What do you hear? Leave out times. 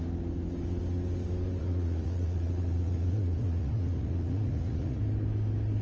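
A car's engine and road noise, heard from inside the cabin while driving: a steady low rumble with an engine hum that rises and falls gently.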